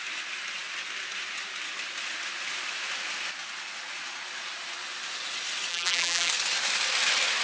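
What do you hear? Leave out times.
Battery-powered Plarail toy trains running on plastic track: the small motor gearboxes whirring and the wheels rattling along the track.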